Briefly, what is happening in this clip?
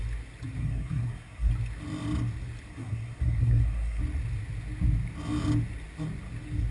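Wind and water noise aboard a small boat on choppy sea: an uneven low rumble that rises and falls, with a couple of brief knocks.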